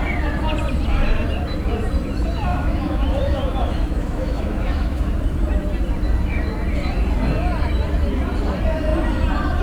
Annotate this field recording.
classroom sounds in the school yard